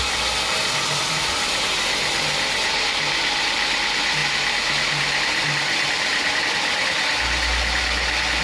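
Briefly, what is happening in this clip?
Assembled band-saw mill running steadily, its blade sawing through a teak log, with low rumbles that come and go.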